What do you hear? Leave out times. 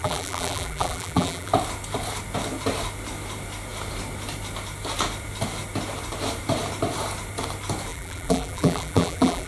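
A paintbrush dabbing and stroking a white coating onto a model railway layout.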